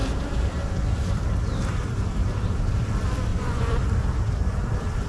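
Honeybees buzzing around an open hive and a frame of comb crowded with bees: a steady, even hum of many bees.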